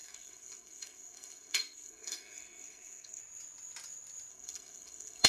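Steel golf shafts (KBS Tour, stiff flex) ticking and clinking against each other as a bundle is handled and sorted, with a brief metallic ring about two and a half seconds in. A sharp clack just before the end is the loudest sound.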